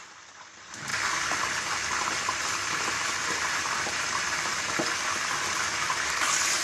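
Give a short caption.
Water being stirred through hot masala in a wok with a wooden spoon: steady watery swishing and splashing.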